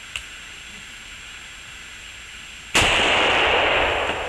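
A faint sharp crack about a third of a second in, then about three seconds in a rifle shot hits a burning aerosol spray paint can, which bursts into a fireball: a sudden loud bang followed by a rushing roar of flame that fades over about a second and a half.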